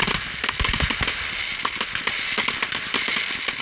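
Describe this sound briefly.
Fireworks display: rockets and aerial shells going off in a dense, rapid run of cracks and bangs.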